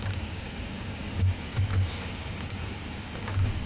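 A few scattered, quiet clicks from a computer keyboard and mouse, irregularly spaced.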